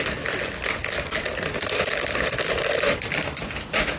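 Plastic bags crinkling and rustling in quick, irregular clicks as hands rummage through them for the next packet of soft-plastic lures.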